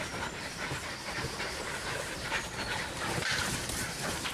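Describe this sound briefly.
Border terriers panting while moving about, with scattered rustling and knocking in the straw and one sharper knock late on.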